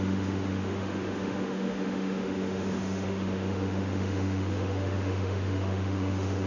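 JR Shikoku 8600 series electric train standing at the platform, giving off a steady low hum from its onboard equipment.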